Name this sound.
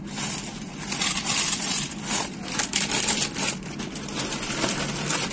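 foil bag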